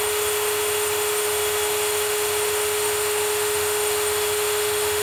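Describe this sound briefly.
Electric drill running steadily in reverse, spinning the core wires while fine 36-gauge Ni80 wire is wrapped around them for a Clapton coil.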